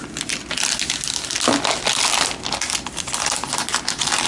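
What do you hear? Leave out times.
Clear plastic bag crinkling and crackling as hands open it and slide a tablet out.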